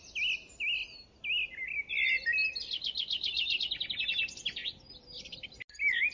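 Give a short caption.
Several songbirds singing together, short chirping phrases and fast trills overlapping.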